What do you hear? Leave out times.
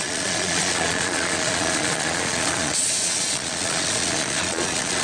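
Automatic jumbo-roll toilet paper cutting machine running with a steady mechanical hum.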